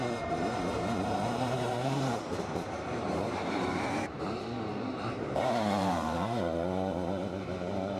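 Sidecar motocross outfits' engines revving hard, their pitch climbing and dropping as the throttle opens and closes, with several machines heard at once. The sound changes abruptly twice midway.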